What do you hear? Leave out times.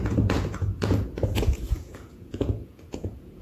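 A cat's paws tapping, thumping and scrabbling on a rug and wooden floor as it pounces on a laser-pointer dot. The taps come in an irregular patter.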